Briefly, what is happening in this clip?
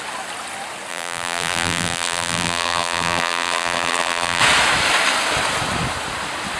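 Sea surf washing on the shore.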